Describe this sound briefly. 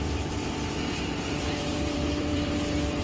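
Belt-driven hammer mill pulverizer for grinding maize and cattle feed, running at speed.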